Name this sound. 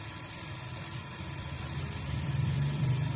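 cordless drill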